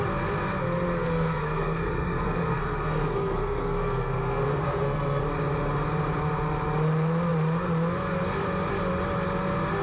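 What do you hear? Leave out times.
Dirt-track race car engine running hard under racing load.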